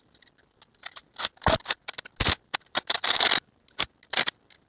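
Irregular metal clicks and scrapes of a hand-held socket working the bolts of a tractor clutch pressure plate on the flywheel, with a quick run of clicks about three seconds in.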